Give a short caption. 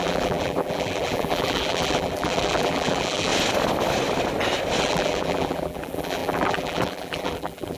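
Wind buffeting the microphone over the rumble and rattle of a mountain bike running down a rough, rocky dirt trail.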